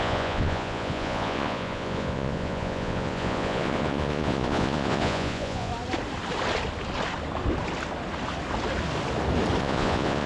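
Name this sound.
ocean surf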